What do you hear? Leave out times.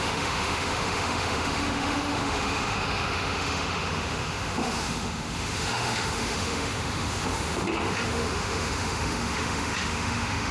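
Hyundai 330LC-9S crawler excavator's diesel engine running steadily while it digs and swings, with a few sharp knocks and clunks.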